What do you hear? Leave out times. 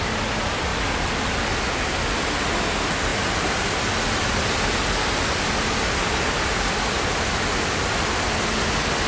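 Water cascading down a tiered rock waterfall into a pond: a steady splashing.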